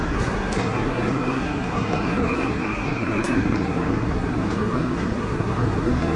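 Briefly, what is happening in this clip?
Seoul Subway Line 5 train with ABB GTO VVVF traction equipment running between stations, heard from inside the car.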